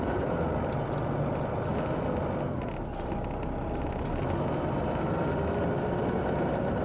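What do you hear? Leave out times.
An MCI D4500 coach's Detroit Diesel Series 60 inline-six diesel idling steadily.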